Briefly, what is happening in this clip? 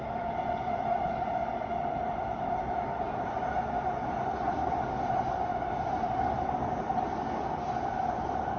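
Kawasaki C151 metro train running through an underground tunnel, heard on board.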